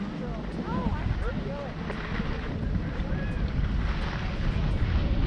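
Skis sliding over groomed snow during a downhill run, with wind buffeting the camera microphone in a steady rushing noise.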